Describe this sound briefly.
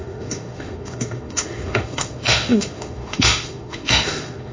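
Fork clinking and scraping on a plate while eating.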